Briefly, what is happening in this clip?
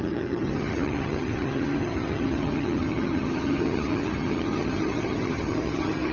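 Countertop blender motor running steadily at high speed, puréeing tomatoes with peppers and cucumber into a liquid.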